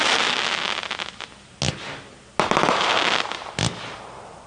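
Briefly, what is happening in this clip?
A 50-shot fireworks cake firing in sequence.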